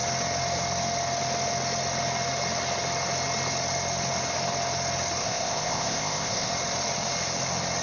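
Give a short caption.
Kazan Ansat air-ambulance helicopter running on the ground, its twin turboshaft engines giving a steady high whine over a rushing noise while the main rotor turns before takeoff.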